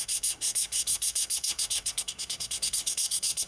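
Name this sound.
marker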